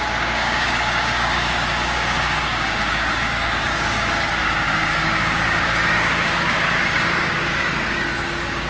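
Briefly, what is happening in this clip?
Farm tractor engine running steadily as it works, pushing snow with a front blade.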